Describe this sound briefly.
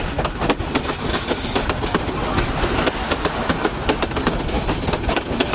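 Dolonchapa Express passenger coaches rolling past at close range, wheels clattering over the rail joints.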